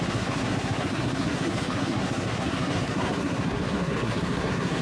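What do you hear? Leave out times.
A steady engine drone with churning water.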